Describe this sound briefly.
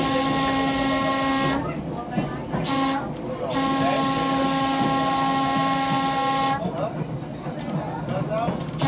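A 1926 Brill interurban trolley running over the rails with a steady rumble and clatter.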